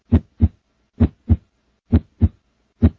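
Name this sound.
heartbeat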